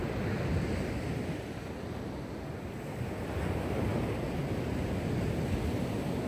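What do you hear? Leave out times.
Mediterranean Sea waves breaking and washing onto the shore.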